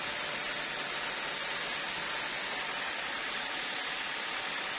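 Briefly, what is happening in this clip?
Band sawmill running idle with no log in the cut: a steady whirring drone of the motor and spinning blade.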